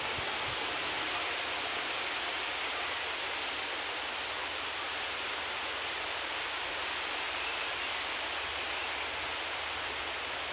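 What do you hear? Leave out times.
Steady, even outdoor hiss with no distinct events. The approaching diesel locomotive does not stand out from it.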